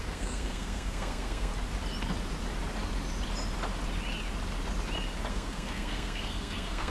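Rain falling on a car's roof and windscreen, heard from inside the stopped car: a faint steady patter with scattered single drop ticks. A few faint short chirps come in around the middle.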